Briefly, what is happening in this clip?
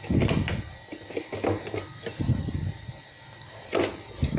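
Irregular knocks, clicks and low thuds of a plastic blender jar being handled on its base.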